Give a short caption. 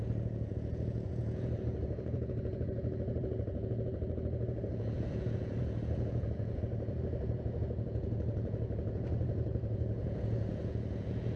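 Riding lawn mower engines running steadily as the mowers drive up a dirt trail.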